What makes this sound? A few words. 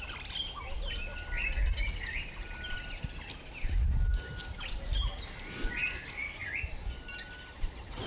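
birds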